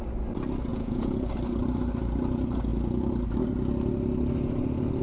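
Yamaha Ténéré 700's parallel-twin engine running under way at fairly steady revs.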